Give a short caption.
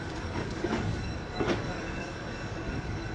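Small steam locomotive running slowly: a steady low rumble broken by a few irregular sharp knocks.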